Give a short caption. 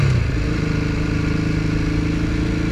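Ducati Hypermotard's L-twin engine on the road, heard from the rider's chest.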